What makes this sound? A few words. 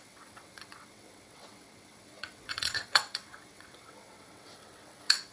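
ratchet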